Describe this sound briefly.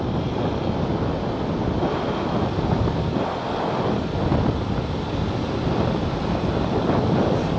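Steady wind rush over a helmet-mounted camera's microphone while riding a yellow Aprilia RS4 125 at about 30 mph, with the motorbike's engine running under it.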